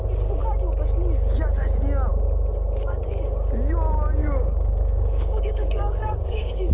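Young people talking close to the camera microphone in a foreign language, over a steady low rumble on the microphone; a sharp knock about six and a half seconds in.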